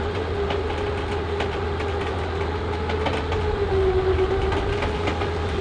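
Electric winch pulling a pickup truck up a trailer ramp under load, its motor giving a steady whine that sags slightly in pitch about three and a half seconds in, with light ticks and clicks over a low hum.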